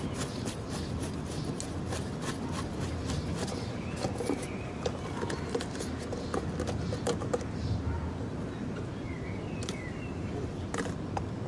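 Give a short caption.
Scattered clicks and taps of a plastic brake fluid reservoir cap being unscrewed and lifted off by hand, over a steady background hiss.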